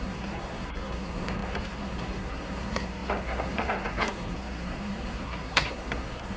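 A few light metallic clicks and taps from a small hand tool and screws on a steel lathe chuck, bunched together about halfway through with one sharper click near the end, over a steady low hum.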